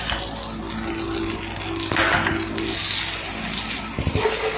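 Butter sizzling as it melts in a hot non-stick pan. There is a light tap about two seconds in, and the sizzle grows brighter from about three seconds in as a steel spoon spreads the butter across the pan.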